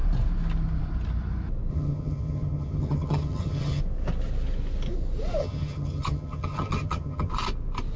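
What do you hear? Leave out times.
Audi Q3's 2.0 TFSI turbocharged four-cylinder petrol engine heard from inside the cabin.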